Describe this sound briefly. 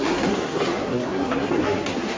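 The electric motor of a homemade 55-gallon barrel syrup mixer runs with a steady hum while granulated sugar is poured from a bucket into the water in the barrel, making a continuous hiss with scattered clicks and crackles. This is sugar being mixed into water for 2:1 sugar syrup.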